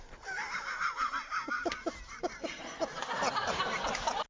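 A man laughing heartily in short repeated bursts, with paper rustling as he handles a sheet. The sound cuts off abruptly near the end.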